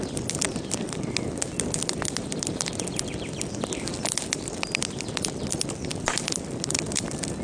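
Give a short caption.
Log fire crackling in a fireplace: irregular sharp pops and snaps over a soft low rush of burning.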